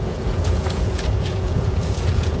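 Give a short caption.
Airbus A330 on its landing roll-out, heard from the cockpit.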